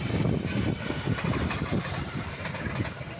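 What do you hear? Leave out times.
Passenger train passing close by: a continuous low rumble with irregular clattering of the wheels on the rails.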